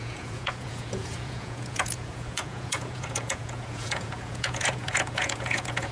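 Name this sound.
metal parts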